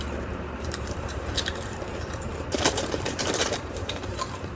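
Crunching as spicy rolled tortilla chips (Doritos Dynamite) are chewed, with scattered crisp cracks and a denser run of crunching about three seconds in.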